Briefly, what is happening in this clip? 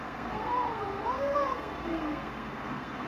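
A cat meowing in the background.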